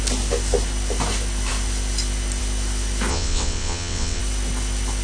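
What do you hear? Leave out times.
A steady low electrical hum under a man drinking from a glass bottle, with faint small noises.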